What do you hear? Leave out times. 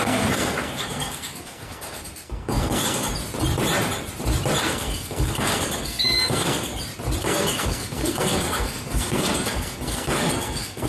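Boxing gloves punching a hanging heavy bag, a thud with a short ringing tail at each blow.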